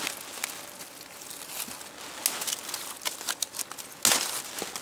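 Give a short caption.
Dry sticks and twigs being handled and stacked into a teepee fire lay: light rustling and crackling with about six sharp snaps or knocks of wood spread through.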